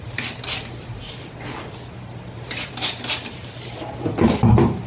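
A hand-pumped trigger spray bottle spritzing water onto hair in a string of short, soft hissing sprays. Near the end come two louder rustling knocks as hands work through the damp hair.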